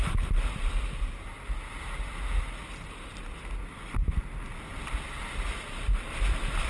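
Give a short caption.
Wind buffeting an action camera's microphone while skis hiss and scrape over packed snow on a downhill run.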